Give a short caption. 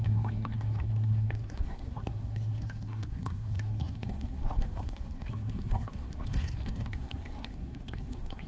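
Water splashing and dribbling as a songbird bathes in a birdbath.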